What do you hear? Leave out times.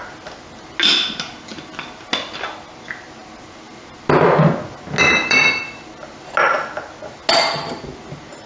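Metal cocktail shaker and jigger clinking and knocking as it is filled and its lid is pressed on, a dozen or so sharp ringing clinks.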